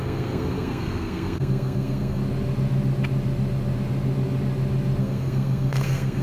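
Steady low machinery hum that gets louder and deeper about one and a half seconds in, with two short sharp clicks near the end.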